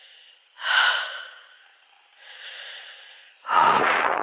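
A hiker's heavy breathing, out of breath on an uphill walk: a loud breath about a second in, a softer one, then the loudest breath near the end, close on the microphone.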